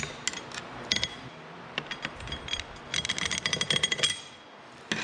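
Two steel flathead screwdrivers clinking and scraping against the assembly nut and steel hub of a final drive as they turn the nut loose on its threads, with a fast run of metallic clicks about three seconds in.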